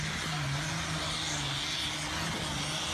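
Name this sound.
tractor engine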